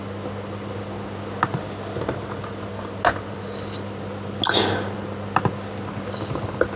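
A handful of faint, isolated clicks from a computer mouse and keyboard, spaced a second or so apart, over near silence.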